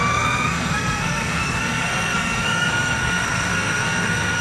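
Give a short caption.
Electric food processor running.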